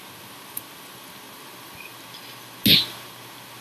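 A small tactile pushbutton on a breadboard pressed down once with a single short, sharp click about three seconds in, the press that switches the LCD to 'switch ON'. Before it, just two faint ticks of fingers on the breadboard.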